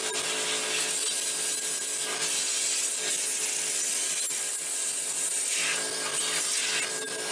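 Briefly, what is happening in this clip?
Compressed-air blow gun blasting dust out of a desktop computer case: a loud hiss that swells and dips as the nozzle moves, over a steady machine hum.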